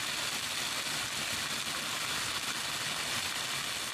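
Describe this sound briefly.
Campfire crackling under a heating pan.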